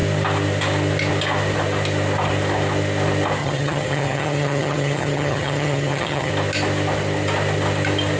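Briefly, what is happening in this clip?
Candy Grand'O Vita washing machine turning its drum through a wash tumble: the motor hums steadily while the wet load sloshes and makes irregular clicks inside the drum.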